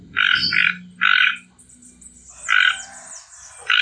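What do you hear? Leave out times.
Toco toucan calling.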